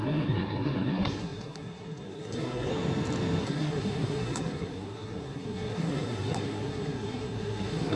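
Airbus A320 cabin noise from a window seat on approach: a steady roar of the engines and the air rushing past, with a steady hum. A few faint clicks, the clearest just over a second in.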